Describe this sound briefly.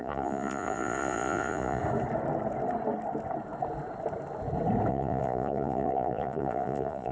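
Scuba diver breathing through a regulator underwater.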